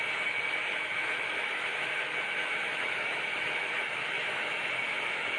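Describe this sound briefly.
Honda engine idling with a steady high whine from the power steering pump as ATF is poured into the power steering reservoir.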